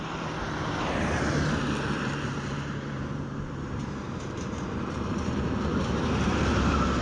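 Road vehicles passing close by: the noise swells and fades about one and a half seconds in, then swells again toward the end as a truck goes past.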